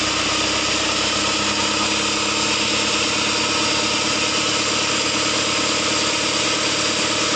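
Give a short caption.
Engine-driven band sawmill running steadily while its blade cuts lengthwise through a heavy log: the even engine note under a continuous high hiss of the saw in the wood.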